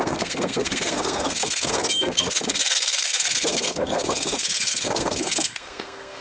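Handsaw cutting back and forth through the protruding end of an ash axe handle and its wooden wedge, in steady strokes that stop about five and a half seconds in.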